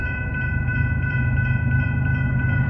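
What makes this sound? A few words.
train horn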